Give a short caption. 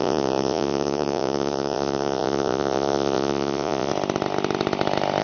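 McCulloch 10-10 Automatic two-stroke chainsaw at full throttle cutting through a log, its pitch wavering under load.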